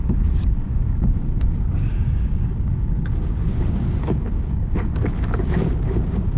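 A plastic bag rustling inside a plastic cooler, with a series of sharp knocks against the cooler, the loudest about a second in. All of it sits over a steady low rumble.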